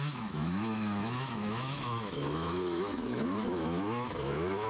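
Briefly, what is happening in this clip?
Dirt bike engine revving hard under load on a steep, rutted hill climb.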